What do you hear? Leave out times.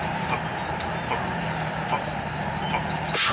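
A person doing burpees on a concrete patio, with scattered sharp taps of hands and shoes on the slab over steady outdoor background noise.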